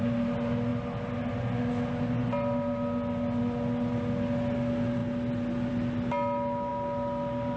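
A bronze bell hung in an iron yoke, rung by pulling its cord, tolling slowly. It is struck twice, about four seconds apart, and its ringing carries on between strokes. This is a memorial toll.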